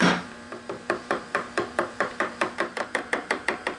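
A small hammer tapping a chisel into a teak knife handle: one harder blow just after the start, then a quick run of light taps, about five a second, each with a brief ring. The chisel is cutting the chipped wood back to widen the recess for a patch.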